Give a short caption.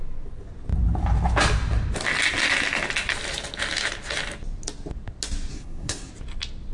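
Small wooden jigsaw puzzle pieces clicking and tapping as they are set down and pressed together on a board.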